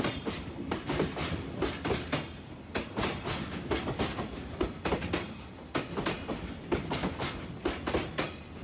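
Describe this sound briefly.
KD60 diesel locomotive of a freight train approaching, its engine a low drone that grows louder.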